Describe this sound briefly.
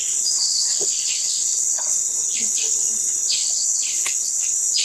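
Steady, high-pitched chorus of rainforest insects, with scattered light clicks and knocks from handling tools and wood.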